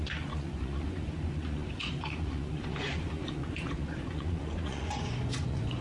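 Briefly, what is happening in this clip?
Close-up chewing and wet mouth smacks of someone eating seafood dipped in sauce.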